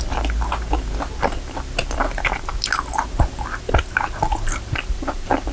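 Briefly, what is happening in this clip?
Close-miked chewing and biting of yakgwa cookies.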